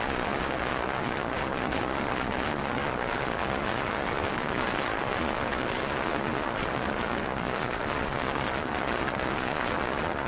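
Steady rush of wind on the microphone at the window of a moving 15-inch-gauge miniature railway carriage, mixed with the train's running noise.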